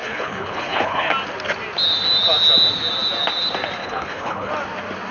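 A whistle blown in one steady, high, shrill blast lasting about a second and a half, starting about two seconds in, over sideline shouting. There is a sharp knock near the end of the blast.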